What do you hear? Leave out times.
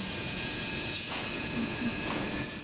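Four-screw 2000 mm cast stretch film machine running: a steady machine din carrying several high, steady whining tones.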